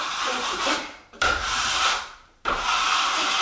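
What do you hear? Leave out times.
Steel drywall trowel scraping wet joint compound.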